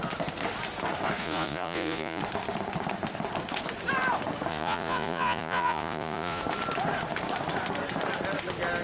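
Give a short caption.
Paintball markers firing.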